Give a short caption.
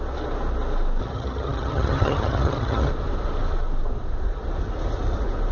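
Steady low rumble of a car's engine idling, heard from inside the cabin.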